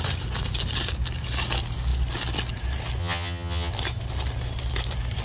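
White tissue paper crinkling as it is handled and folded, a run of soft, irregular rustles.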